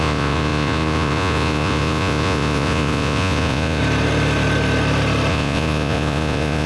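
ATV engine running steadily as it tows a small utility trailer past.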